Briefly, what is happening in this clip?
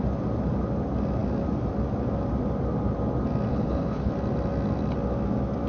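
A steady mechanical hum: several constant tones over a low rumble and a faint hiss.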